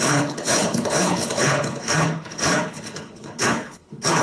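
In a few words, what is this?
rasp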